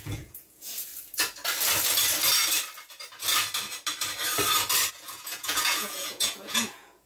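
Plates and dishes clattering and clinking as a plate is pulled out from among the stacked dishes in a kitchen cabinet. It is an irregular run of knocks and clinks that stops about a second before the end.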